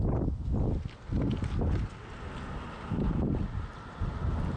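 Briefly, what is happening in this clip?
Wind buffeting a handheld camera's microphone in uneven gusts.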